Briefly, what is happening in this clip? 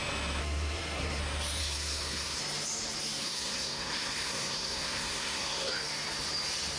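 Müga XP4 42 SM CNC lathe running, its spindles turning with a steady mechanical hum.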